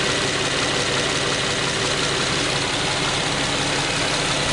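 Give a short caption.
Infiniti Q70's 3.7-litre V6 (VQ37VHR with VVEL) idling steadily after a cold start and some warm-up, with a ticking and tapping that the owner takes to be normal and inherent in this engine.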